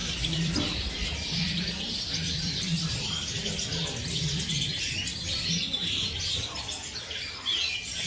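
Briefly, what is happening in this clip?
A flock of caged Siberian goldfinches (Carduelis carduelis major) twittering and chirping, many birds calling and singing over one another.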